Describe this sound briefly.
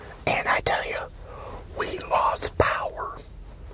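Biting and chewing food close to the microphone.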